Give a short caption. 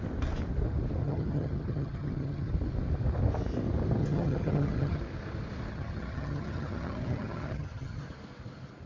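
Farm tractor engine running as the tractor drives with its front loader, heard under gusty wind buffeting the microphone.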